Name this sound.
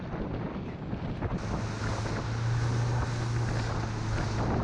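motorboat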